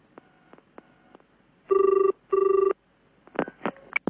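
Telephone ringing in the British double-ring pattern: two short warbling rings about two seconds in, followed by a few sharp clicks just before the call is answered.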